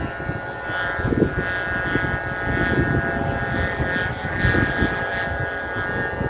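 Kite flutes humming in the wind: several steady overlapping whistling tones sounding together, with gusts of wind buffeting the microphone.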